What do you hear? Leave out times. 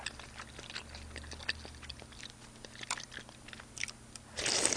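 Close-miked eating of udon in broth: noodles and broth slurped off a spoon.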